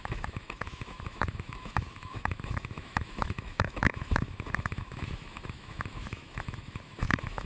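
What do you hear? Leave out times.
A windsurf board planing fast over choppy water: a constant rush of water and wind, broken by rapid, irregular slaps and knocks as the hull strikes the chop.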